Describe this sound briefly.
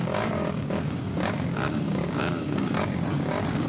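Several racing ATV engines, among them a 2009 Yamaha YFZ450R, revving on a motocross start line and held at high revs.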